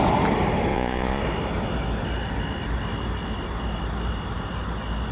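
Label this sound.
passing car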